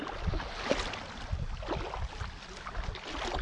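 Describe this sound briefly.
Water sloshing and splashing around legs wading through shallow sea water, in uneven splashes, with wind buffeting the microphone.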